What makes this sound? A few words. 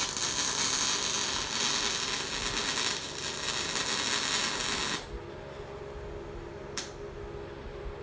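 MIG welder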